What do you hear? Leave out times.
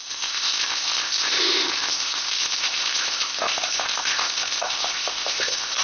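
A bone-in lamb chop sizzling on the hot grill plate of a tabletop gas stove.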